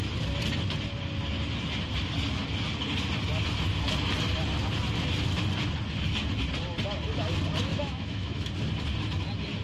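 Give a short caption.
Steady low rumble of an open-carriage tourist train running along, heard from inside the carriage.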